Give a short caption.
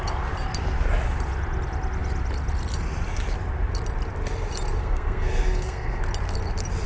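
Light metallic clinks and jingles of a spinnerbait's blades and hook as it is handled in a landed largemouth bass's mouth, over a steady low rumble.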